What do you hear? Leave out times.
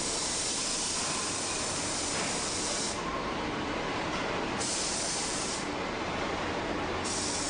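Molten iron pouring from a ladle into a sand mould, heard as a steady rushing noise with a hiss on top.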